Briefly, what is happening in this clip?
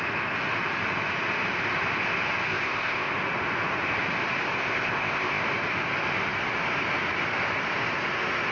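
Boeing 737-800's CFM56 jet engines running steadily at taxi power, a loud whining rush.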